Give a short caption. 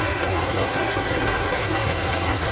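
CSX freight train led by a GE ES44AH diesel locomotive: its air horn sounds in long blasts over the engine rumble.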